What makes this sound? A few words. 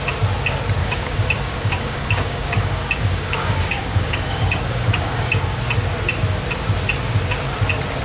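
ticking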